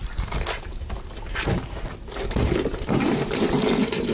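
Plastic bucket being tipped and handled, knocking sharply three times, with water beginning to slosh and pour inside it near the end.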